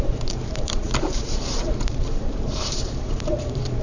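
Hands handling a planner page and a paper sticker strip: scattered light taps and paper rustles, with a longer rustle about three seconds in.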